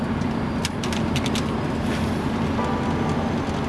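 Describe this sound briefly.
Scania truck heard from inside the cab while driving at a steady speed: a continuous engine drone with tyre and road noise.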